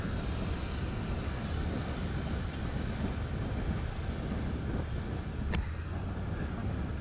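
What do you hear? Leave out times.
Wind rushing over the microphone of a camera riding along on a bicycle, mixed with the steady noise of city road traffic.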